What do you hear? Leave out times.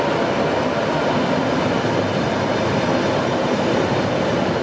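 Passenger train rolling past a platform behind a Class 86 electric locomotive: steady wheel-on-rail running noise with a faint wheel squeal.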